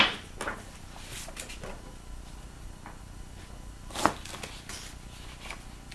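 Paper leaflets and packaging being handled and leafed through: soft rustling, with a sharp louder rustle or knock just after the start and another a little after three and a half seconds in.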